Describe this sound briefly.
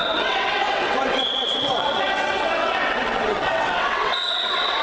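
Referee's whistle blown in three short, steady blasts.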